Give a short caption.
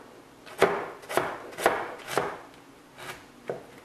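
Chef's knife chopping carrots on a plastic cutting board.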